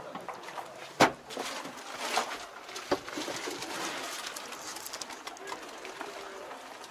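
Handling noises of someone climbing into a tractor cab. There is one sharp, loud knock about one and a half seconds in, then a few smaller clicks and rustles over steady background murmur.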